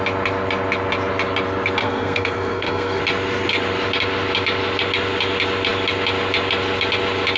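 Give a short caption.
Electric bucket milking machine running: a steady hum from the vacuum pump with the rapid, regular clicking of its pulsators as it milks a cow.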